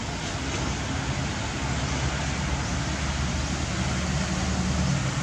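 A motor vehicle engine running steadily under a constant outdoor hiss, its low hum growing a little louder about one and a half seconds in.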